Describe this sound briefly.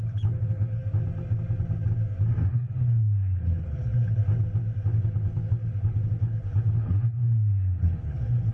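Competition car's engine running at a standstill, heard from inside the stripped cabin.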